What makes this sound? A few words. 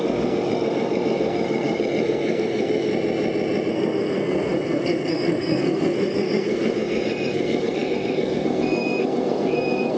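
RC truck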